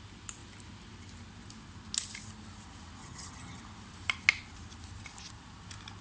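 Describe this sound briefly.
Scattered, irregular small clicks and scrapes of a LOOK Keo Blade carbon clip-in pedal and metal tools being handled and worked at the spindle, over a steady low hum.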